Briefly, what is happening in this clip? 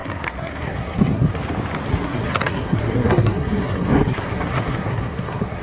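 Mountain bike rolling along a dirt forest trail: wind buffeting the microphone over the rumble of the tyres, with frequent knocks and rattles from the bike over bumps and roots.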